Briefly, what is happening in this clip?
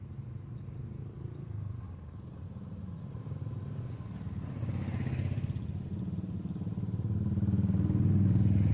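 Royal Enfield Bullet motorcycles with single-cylinder engines riding past one after another.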